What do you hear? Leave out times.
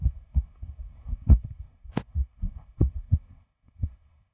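Microphone handling noise.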